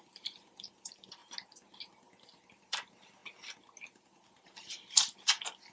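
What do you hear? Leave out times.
A person chewing a mouthful of sub sandwich close to the microphone: a run of small wet mouth clicks.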